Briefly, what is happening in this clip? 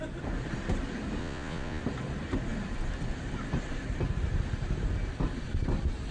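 Railway coach running along the line: a steady low rumble.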